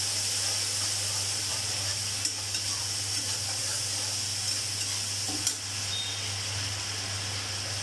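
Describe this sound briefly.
Fish liver frying in hot oil in an aluminium kadai, sizzling steadily over a low hum. A metal spatula stirs and clinks against the pan a few times.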